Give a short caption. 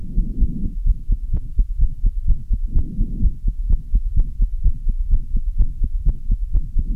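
A human heartbeat, fast and regular, beating hard after long exercise, with slower swells of heavy breathing under the beats.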